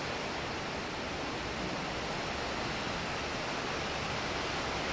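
Steady hiss of rain falling, an even noise with no distinct events.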